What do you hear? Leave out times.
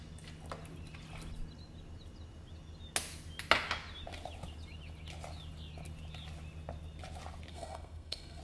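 Food-prep handling sounds over a steady low hum. First come light cuts of a knife through raw pork belly on a plastic cutting board.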